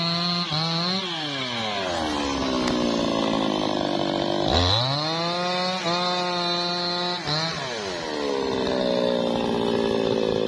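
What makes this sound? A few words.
chainsaw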